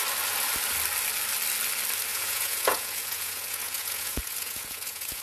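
Freshly poured poha batter sizzling in a hot oiled frying pan, a steady hiss that slowly fades. A short clink about two and a half seconds in.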